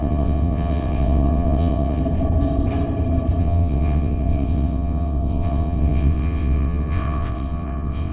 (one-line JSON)
{"title": "Valley of the Giants Treetop Walk", "description": "well you may ask, is this really a bridge?\nyes between earth and sky!", "latitude": "-34.98", "longitude": "116.89", "altitude": "183", "timezone": "GMT+1"}